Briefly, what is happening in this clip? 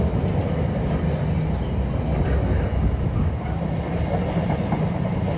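A train running past on the rails, with a continuous heavy rumble and clickety-clack of wheels over rail joints.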